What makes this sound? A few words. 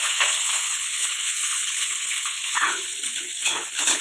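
frying food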